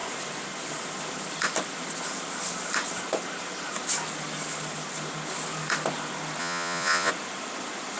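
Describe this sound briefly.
Scattered clicks of a computer mouse, about a dozen, irregularly spaced and some in quick pairs like double-clicks, over a faint low hum.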